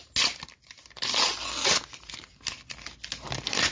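A Panini Adrenalyn XL trading-card packet being torn open by hand: a sharp rip about half a second in, a longer stretch of tearing a second later, then scattered crinkling of the wrapper.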